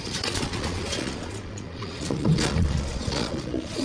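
Pigeons cooing in low, repeated calls, with a sharp knock about half a second in.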